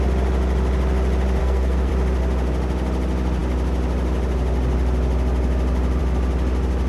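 Agusta A109S helicopter's twin turboshaft engines running at ground idle, a steady low drone with an even whine above it.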